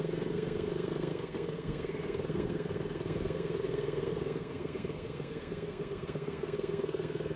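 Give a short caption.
Motorcycle engine running steadily while riding at low speed, its level dipping briefly a couple of times.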